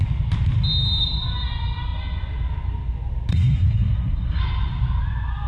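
A volleyball bounced twice on a hardwood gym floor, then a short, steady, high referee's whistle signalling the serve, and about three and a half seconds in the sharp smack of the overhand serve. Shouting voices rise near the end, echoing in the large gym.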